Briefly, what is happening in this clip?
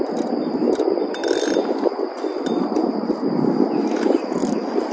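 Fishing reel clicking and ratcheting in irregular ticks while a hooked fish pulls on a hard-bent rod, over a steady low wash of water and wind noise.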